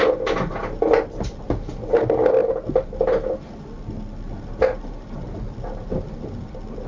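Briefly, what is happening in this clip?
Irregular knocks and clatter of gear and hull aboard a small fishing boat, over a steady low rumble.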